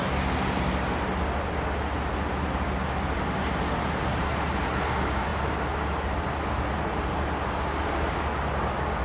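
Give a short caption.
CSX freight train's diesel locomotives running as they approach slowly: a steady low engine drone over a broad rumble, growing slightly louder.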